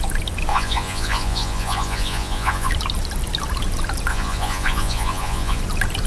water stream, Dletovo forest, Klana region.
Croatia, 26 August, 19:30